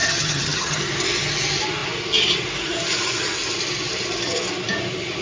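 Sliced onions sizzling and bubbling in hot mustard oil in a clay handi while a metal wire skimmer stirs them, scraping the pot, with a light clink about two seconds in.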